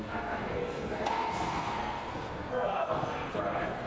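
Indistinct voices talking throughout in a reverberant court, with a sharp smack of a racquetball being struck a little over a second in.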